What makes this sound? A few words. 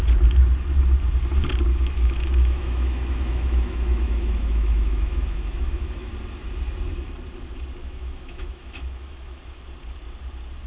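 car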